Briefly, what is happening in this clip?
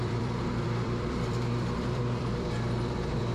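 Scag Tiger Cat zero-turn mower running steadily while mowing, its engine and cutting deck giving a loud, constant hum with no change in pitch.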